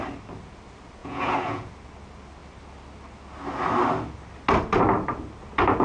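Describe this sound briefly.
Rough-sawn wooden boards sliding and scraping against one another.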